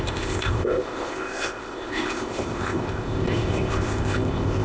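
Two light clinks of a ladle against a large metal cooking pot, followed by faint scattered handling sounds.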